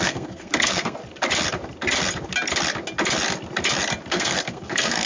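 MZ 150cc two-stroke single-cylinder motorcycle being kick-started with the choke open, turning over in a run of evenly spaced noisy strokes, about two a second, without catching: it won't start. The strokes stop suddenly near the end.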